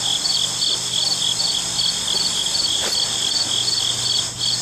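Crickets chirping steadily, about two to three high chirps a second, over a continuous high insect hiss. A faint knock of metal comes about three seconds in, from the fork clamp being tightened on the loader bucket.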